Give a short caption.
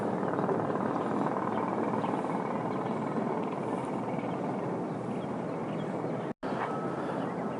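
Steady outdoor background noise with a few faint bird chirps.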